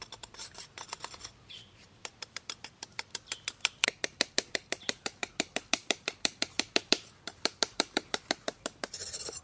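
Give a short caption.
Machete blade chipping and scraping at the hard, dry earth of a termite mound in quick repeated strokes.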